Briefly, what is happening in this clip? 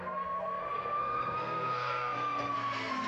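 P-51 Mustang in flight with its characteristic whistle.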